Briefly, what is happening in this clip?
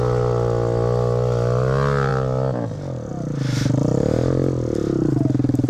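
Small dirt bike engine labouring up a steep hill, its revs wavering under load.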